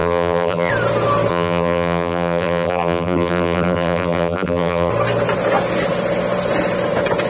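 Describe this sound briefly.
JCB 3DX backhoe loader's diesel engine running steadily as the backhoe digs, with clusters of sharp clanks and knocks from the bucket and arm linkage several times.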